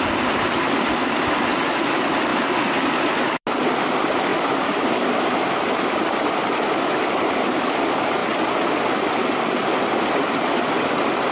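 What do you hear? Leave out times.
Stream water rushing steadily over rocks, with a small cascade.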